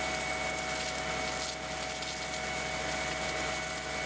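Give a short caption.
Fire pump engines running steadily under load, feeding the hoses, over the hiss of water jets from the hose nozzles. The engine's tones change abruptly a few times.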